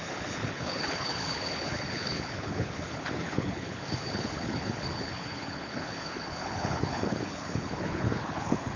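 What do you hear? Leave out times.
Train wheels rolling slowly over rail joints, a steady rumble with scattered clicks.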